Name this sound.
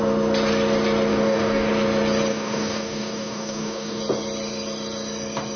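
sharpening wheel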